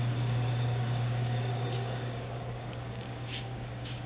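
Steady low hum of a Dixie Narco 368-8 soda vending machine's refrigeration unit running, heard close to its open compressor and condenser deck. A couple of faint clicks near the end.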